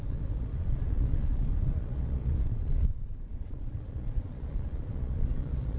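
Car driving, heard from inside the cabin: a steady low rumble of engine and tyres on the road. The higher hiss drops away briefly about two and a half seconds in.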